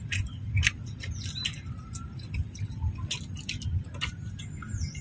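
Someone eating crispy fried duck: faint, irregular small crunches and clicks.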